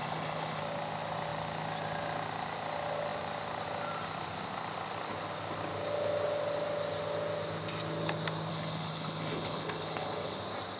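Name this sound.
insects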